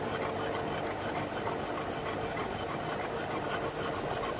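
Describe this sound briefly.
Car driving, heard from inside the cabin.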